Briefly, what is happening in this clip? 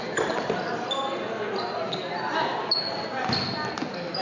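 Basketball game in a gym.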